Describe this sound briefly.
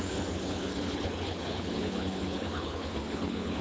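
River tugboat's diesel engine running hard under load, a steady low drone, over the rush of its churning propeller wash.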